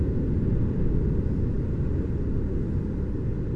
church, migojnice, slovenija - stony water font
Griže, Slovenia, 15 February 2014